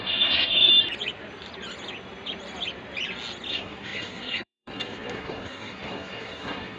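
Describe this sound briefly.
Budgerigars chirping and warbling in short, scattered calls.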